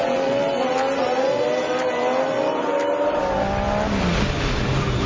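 A vehicle engine running hard at high revs, its pitch wavering up and down. About four seconds in, a lower engine note takes over and dips and rises.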